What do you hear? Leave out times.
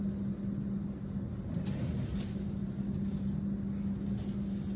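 Passenger train carriage interior while running slowly: a steady low hum over a continuous rumble.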